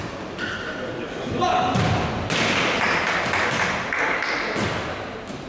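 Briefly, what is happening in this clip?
Futsal ball being kicked and thudding on a hall floor, mixed with players shouting to each other, all echoing in a large sports hall.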